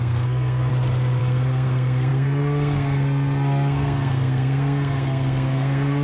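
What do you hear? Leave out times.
1998 Polaris Indy 500 Classic snowmobile's two-stroke twin engine running under way. Its pitch swells and falls back several times as the throttle is opened and eased.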